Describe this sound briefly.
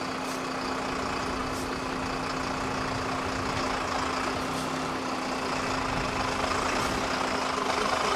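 Diesel engine of a 6x6 prototype trial truck working under load as it crawls through a deep rut.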